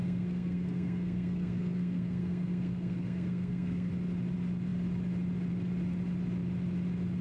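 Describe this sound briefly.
In-flight cabin noise of a Boeing 737-800: the steady drone of its CFM56-7B turbofan engines and the airflow past the fuselage, with a strong, even low hum throughout.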